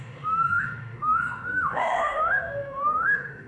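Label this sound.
whistle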